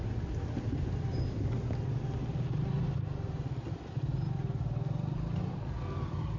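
Motorcycle and scooter engines running close by in a flooded street, a steady low drone that swells about two and a half seconds in and again for a stretch past the middle.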